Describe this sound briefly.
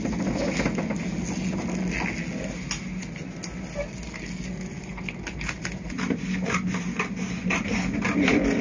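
Rustling, crinkling and small irregular clicks of vinyl lettering and transfer paper being handled, over a faint steady low hum.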